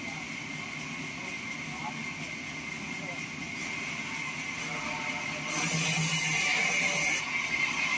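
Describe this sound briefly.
Vertical band saw running and cutting through a wooden slab, a steady high whine over noise.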